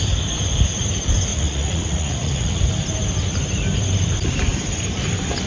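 Insects chirring in a steady, continuous high-pitched drone, over a low rumble.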